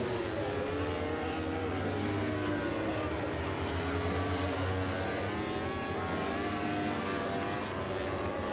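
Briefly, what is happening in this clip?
Several racing motorcycle engines running hard at once. Their pitches overlap and keep rising and falling for the whole stretch, with no break.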